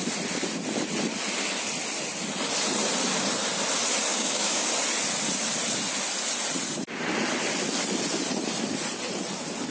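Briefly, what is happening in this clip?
Small sea waves breaking and washing up the shore in a steady rush of surf, with wind buffeting the microphone.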